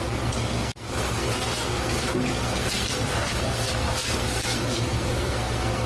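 Light clicks, taps and a soft knock as a stainless steel sink is handled and set down into a countertop cutout, over a steady low hum.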